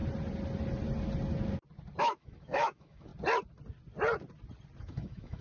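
Steady rumble of a vehicle driving a dirt road, heard inside the cab with a faint steady hum, cut off abruptly about two seconds in. Then a dog in the cab barks four times, about 0.7 s apart.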